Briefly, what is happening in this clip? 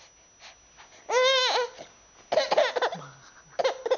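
Baby laughing.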